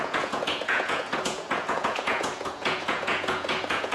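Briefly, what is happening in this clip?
Nerf HyperFire flywheel blaster firing full-auto: a rapid, even stream of dart shots over the steady whirr of its spinning flywheel motors.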